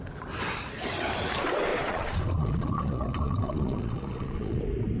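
Rushing, watery noise that swells about half a second in and then eases off, turning duller and more muffled near the end.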